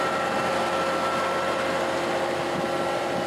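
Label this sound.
tractor engine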